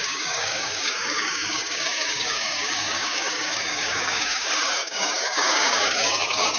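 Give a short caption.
Chicken and beef burger patties sizzling on a flaming grill grate: a steady hiss with scattered small crackles and pops.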